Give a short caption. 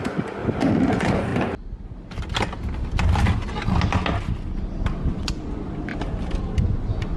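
Kitchen handling noises: a run of clicks and knocks as a fluted metal tart tin is set on a metal baking tray and a plastic strawberry clamshell is handled. One sharp click.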